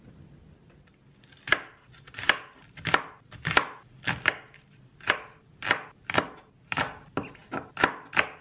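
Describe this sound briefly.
Kitchen knife chopping green onion on an acacia wood cutting board.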